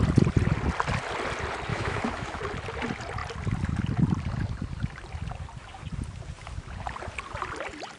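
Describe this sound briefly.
Paddle strokes from a kayak on calm lake water: blades dipping in and pulling through.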